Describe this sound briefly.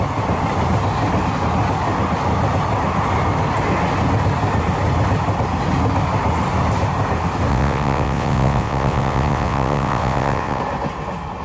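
Electric-locomotive-hauled express passenger train running through at high speed, with a rush of coaches and wheels clattering over the rails.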